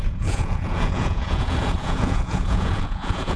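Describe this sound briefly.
Triumph Tiger Sport 660's three-cylinder engine running as the motorcycle is ridden, with wind noise on the rider's microphone.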